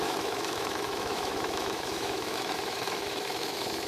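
Electric bill-counting machine running, feeding a stack of paper dollar bills through in a fast, steady riffle over its motor hum. The riffle cuts off at the very end as the hopper empties, leaving only the motor hum.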